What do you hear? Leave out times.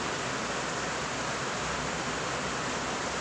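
Electric fan running.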